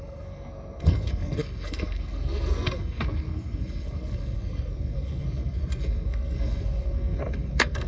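Low, steady rumble of a boat's engine running, with a sudden thump about half a second in, after which the rumble is louder; light knocks and clicks of handling sit on top.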